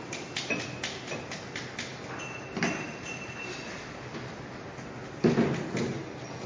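Small clicks and knocks of bottles and tools being handled on a bench, with a louder thud about five seconds in.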